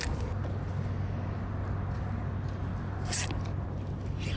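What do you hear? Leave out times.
Boat's electric trolling motor running with a steady low hum.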